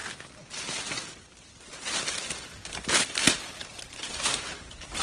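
Footsteps crunching through dry leaf litter and cut brush, an uneven run of crackling, rustling steps.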